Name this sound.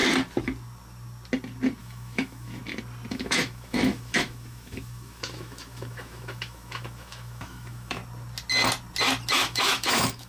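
power drill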